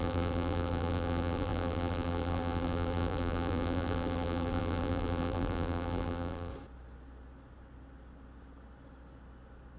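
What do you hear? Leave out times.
Diesel engines of asphalt-paving machinery running steadily.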